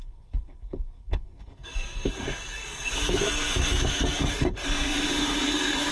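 Ryobi cordless drill/driver driving a mounting screw into wood. A few light clicks and knocks come first; the drill starts about one and a half seconds in, gets louder, stops for an instant near five seconds, then runs on steadily at one pitch.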